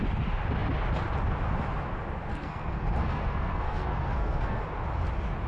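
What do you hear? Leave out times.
Wind buffeting the microphone over a steady rumble of motorway traffic.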